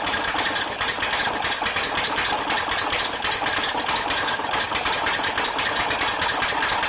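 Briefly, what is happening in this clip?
Easy gasoline washing-machine motor, a small kick-start single-cylinder engine with an external push rod, running steadily with a rapid, even firing beat.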